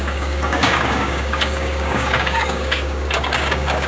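Gloved hands scraping and clearing soil and stones, with scattered small crunches and clicks, over a steady low hum.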